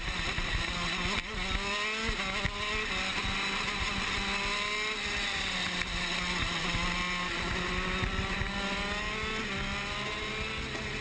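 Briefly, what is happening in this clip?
Shifter kart's two-stroke engine heard from on board at racing speed, its pitch climbing and dropping back again and again as it revs up through the gears and slows for the corners.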